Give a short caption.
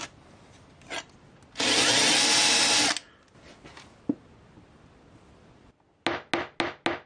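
Wooden boxes and wood blanks being slid, set down and knocked about.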